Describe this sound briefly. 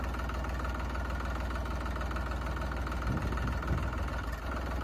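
Tractor engine idling steadily, a continuous low rumble with no change in speed.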